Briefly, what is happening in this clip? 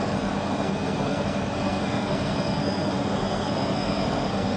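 Helicopter in flight, heard from inside the cabin: the engine and rotor make a loud, steady drone, with a constant hum and a thin high-pitched whine above it.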